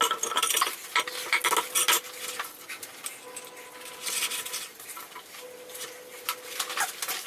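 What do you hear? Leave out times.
Irregular clinks and knocks of a heavy cast-iron milling machine accessory being handled and turned over, with a faint steady hum that comes and goes.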